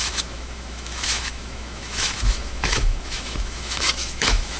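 1989 Donruss baseball cards being slid off a stack one at a time from hand to hand. They make soft papery swishes and light clicks about once a second, with a few dull bumps from handling.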